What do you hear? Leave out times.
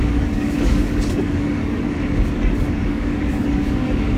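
Cat 320 excavator's diesel engine and hydraulics running steadily under working load, heard from inside the cab.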